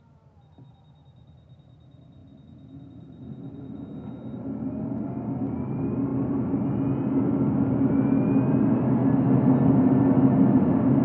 Sound effects > Objects / House appliances
Spinning up the sunny SF-T7945 under desk treadmill to full speed and letting it stop, done 3 times #0:05 : Remote used to set treadmill to full speed, stops afterwards due to no person detected, recorded from the front #0:25 : Same as 1, recorded from the back #0:40 : Treadmill set to full speed, ran on for a few seconds, and then dismounted, has the most time spent at full speed, recorded from the front Beeper was covered with glue to make quieter but can still be heard Recorded using motorola one 5G ace internal microphone Silence cut out using audacity